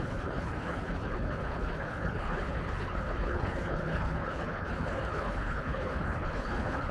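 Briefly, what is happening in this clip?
City street traffic.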